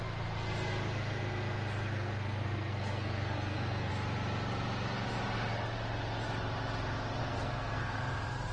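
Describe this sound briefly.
1956 Greyhound Scenicruiser's diesel engine running close up through an open floor hatch as the bus is driven.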